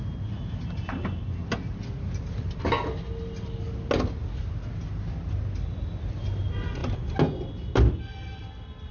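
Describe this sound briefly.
Workshop and yard noise: a steady low rumble with about six sharp knocks and clanks scattered through it.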